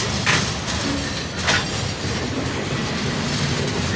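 Freight train's tank cars, flatcars and boxcars rolling past: a steady low rumble of steel wheels on rail, with two sharper clacks about half a second and nearly two seconds in.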